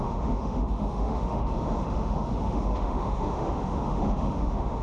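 Steady low rumble of a fast-flowing river swirling around a wading angler, mixed with wind buffeting the camera's microphone.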